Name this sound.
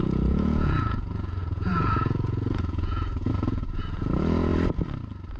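motorcycle engine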